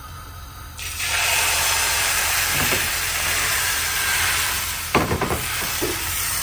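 Crêpe batter sizzling as it is ladled onto a hot non-stick crêpe pan, the hiss starting suddenly about half a second in and holding steady. A few short knocks about four and a half seconds in.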